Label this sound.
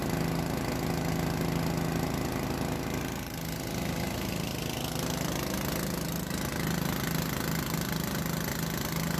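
drilling rig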